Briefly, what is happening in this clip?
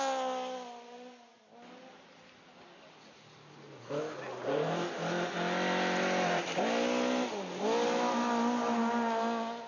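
Rally cars on a gravel stage passing one after another, four loud passes in all. Each engine is revved hard, its note dipping at each lift or gear change and climbing again.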